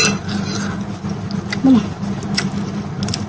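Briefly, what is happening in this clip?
Eating sounds: metal chopsticks tapping and clicking against a plate as they pick up instant noodles, a few scattered clicks in all.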